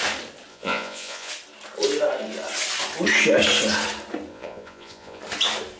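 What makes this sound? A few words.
cat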